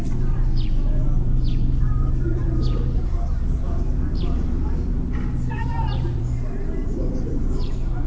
Badore, Lagos
world listening day, birds, truck, frogs, church, humans, plane